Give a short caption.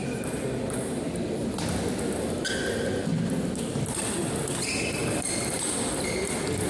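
Table tennis rally.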